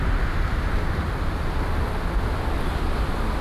wind, rest area, Binaural recordings, Sony PCM D100+ Soundman OKM II
Miaoli County, Zhunan Township